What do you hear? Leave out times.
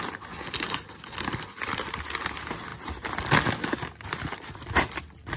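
Newspaper crinkling and rustling as it is unwrapped by hand, in irregular bursts with a few short pauses.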